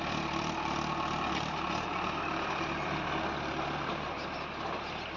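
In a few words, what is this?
tractor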